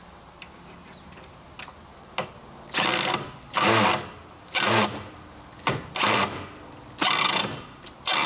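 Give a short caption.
Cordless drill driving 3-inch screws at an angle (toe-screwing) through a 2x4 roof truss into a beam: a string of short trigger bursts.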